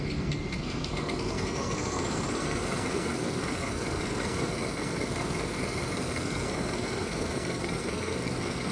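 Glue-lamination toilet paper and kitchen towel rewinding machine running with a steady mechanical noise. A high whine rises in pitch about a second in, holds steady, and falls again near the end.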